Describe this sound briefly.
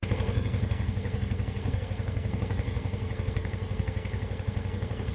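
A motor running steadily with a low, even hum that never changes pitch.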